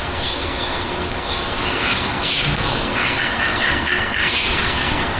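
Motor oil pouring from a quart bottle through a plastic funnel into the engine's filler, a soft steady trickle, with birds chirping faintly in the background, most in the middle of the stretch.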